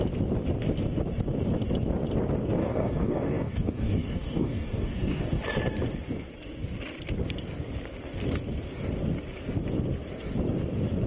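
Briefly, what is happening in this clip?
Mountain bike descending a dirt trail at speed: wind buffeting the camera's microphone over tyres rolling on dirt, with scattered knocks and rattles from bumps.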